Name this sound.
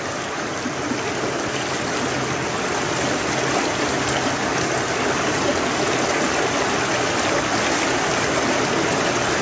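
river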